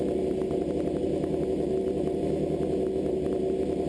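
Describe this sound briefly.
An engine running continuously, its pitch drifting slowly up and down with the revs.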